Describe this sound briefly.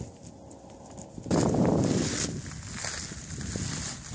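Footsteps crunching on beach gravel over a low, uneven rumble.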